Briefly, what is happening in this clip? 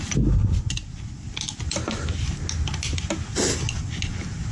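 Light metallic clicks and scrapes of a pick and thin screwdriver prying at the snap ring in the ball-joint housing of a Stern adjustable upper control arm.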